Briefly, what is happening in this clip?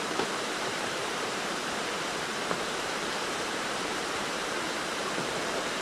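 Steady rush of a shallow, fast-flowing river running over stones.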